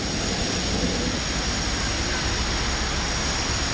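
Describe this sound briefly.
Heavy rain pouring steadily on a flooded street, a dense, even hiss, with vehicles driving through the water.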